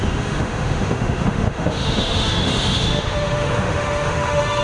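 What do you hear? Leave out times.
Dense, slow city traffic heard from among the vehicles: a steady low rumble of motorcycle, auto-rickshaw and bus engines with road noise.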